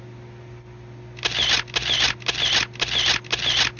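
A phone's camera shutter sound repeated about six times in quick succession, roughly two a second, starting about one and a half seconds in.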